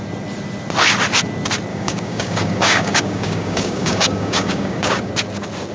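Jacket fabric rubbing and brushing against a phone's microphone in irregular rustling strokes, over a steady low hum.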